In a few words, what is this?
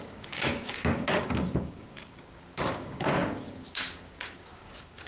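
power tool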